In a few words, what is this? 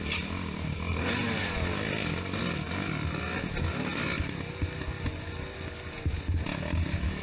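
dirt bike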